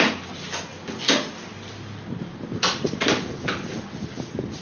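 Clear plastic food packaging being handled: five sharp crinkles and clicks, one near the start, one about a second later and three close together past the middle, over a steady low hum.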